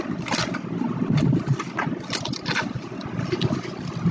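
Sheet of paper and washi tape handled close to the microphone: irregular rustling and crinkling as the tape is peeled and pressed onto the paper.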